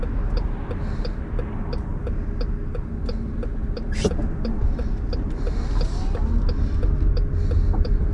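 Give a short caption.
Car cabin noise while creeping in traffic: a steady low rumble of engine and road.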